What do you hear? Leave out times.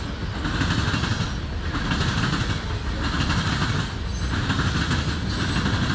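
Freight train of boxcars and tank cars rolling past: a steady rumble of steel wheels on rail, with clickety-clack repeating as each car's wheels cross the track.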